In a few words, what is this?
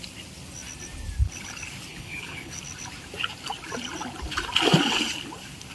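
water splash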